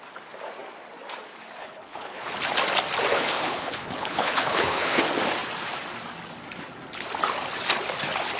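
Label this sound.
swimming splashes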